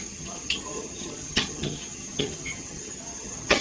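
Light clinks and knocks of kitchenware and a metal pan, about half a dozen spread over four seconds with the loudest near the end, over a faint steady hiss.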